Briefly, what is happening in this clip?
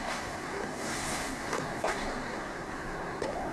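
A soft loaf of bread being sliced with a knife on a wooden cutting board: light scraping and scattered small knocks.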